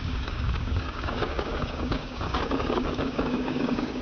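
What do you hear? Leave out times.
Mountain bike ridden down a dirt trail: wind rushing over the camera's microphone, with the tyres rolling and the bike rattling, in continuous surges.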